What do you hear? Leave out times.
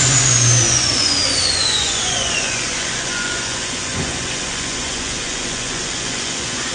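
Spindle of a 2010 Feeler VMP-1100 CNC vertical machining center running at speed with a steady hum and a high whine.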